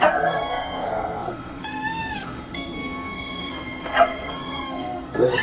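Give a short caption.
A pug whining and howling in a series of high, wavering cries.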